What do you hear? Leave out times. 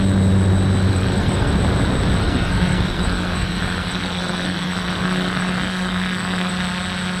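Multirotor drone's electric motors and propellers in flight, a loud steady hum heard close up through the camera mounted on the aircraft.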